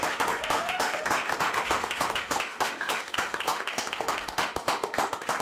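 A small group of people applauding, with many hands clapping in a dense, steady patter.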